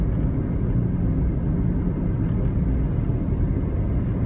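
Steady low rumble of a car driving at highway speed: road and engine noise heard from inside the cabin.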